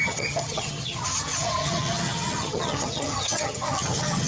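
Animal calls: a wavering, rapidly trilled clucking from about one and a half seconds in, with scattered clicks. A low steady drone builds near the end.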